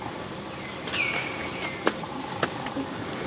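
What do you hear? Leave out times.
Insects, crickets or cicadas, keep up a steady high drone.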